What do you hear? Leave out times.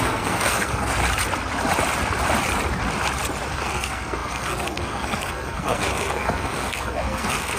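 Shallow Lake Michigan water sloshing and lapping around people wading through it, a steady watery wash with small splashes.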